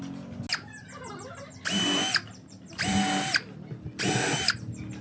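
Cordless drill/driver driving screws into a wooden bench frame, running in three short bursts of about half a second each at a steady whine.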